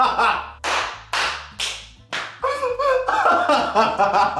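Two people laughing hysterically in quick, high-pitched bursts, broken up near the middle by four loud hand claps about half a second apart.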